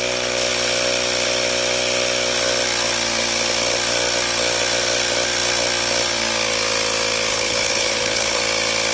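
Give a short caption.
Air compressor motor starting abruptly and running steadily, building air pressure on an oil pressure switch under bench test.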